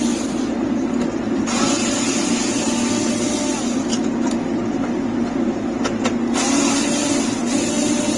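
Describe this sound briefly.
Cordless drill-driver running against screws in the dash bracket.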